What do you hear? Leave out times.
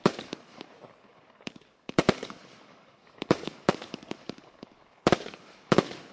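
China Label Silver Explosion firework firing shot after shot.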